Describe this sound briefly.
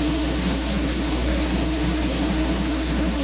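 Steady electrical mains hum, several pitches stacked together, over a constant hiss, the noise floor of the recording setup.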